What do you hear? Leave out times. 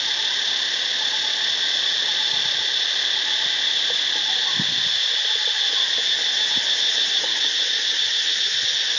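Steady, high-pitched drone of an insect chorus.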